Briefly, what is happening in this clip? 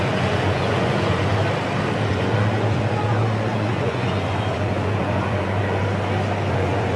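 Model T Ford four-cylinder engines running, with crowd voices behind.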